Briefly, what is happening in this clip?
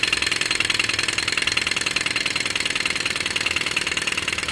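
Two-cylinder thermal-lag Stirling engine running on residual heat after its burners are put out: a fast, even mechanical clatter from its pistons, cranks and flywheel. It fades slowly over most of the stretch.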